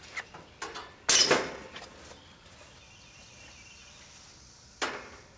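Sheet-metal access panel of an air conditioner condensing unit being pulled off: a few light clicks, then a loud metallic clatter about a second in, and a second clatter about four and a half seconds in.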